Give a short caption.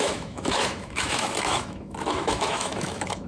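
Sub sandwich being handled in its paper wrapper and eaten: paper crinkling and close-up biting and chewing in irregular bursts.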